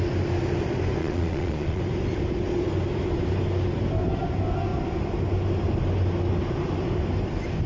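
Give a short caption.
Freight train of covered wagons and container flatcars rolling past close by.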